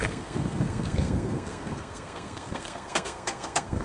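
Wind buffeting the camera microphone as an uneven low rumble, with a few short clicks in the last second and a half.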